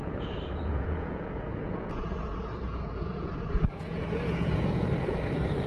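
Gas soldering torch burning with a steady rushing noise while solder is flowed around a copper filler neck on a radiator top tank. A single sharp click about three and a half seconds in.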